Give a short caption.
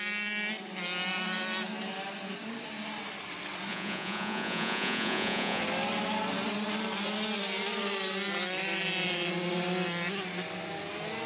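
Several flat-track racing motorcycle engines running hard together, their pitches overlapping and stepping up and down with throttle and gear changes.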